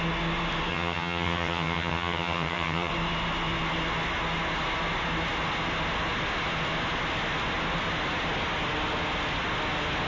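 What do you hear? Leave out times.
Steady, loud rushing hiss carried on the audio channel of an analog FPV video downlink.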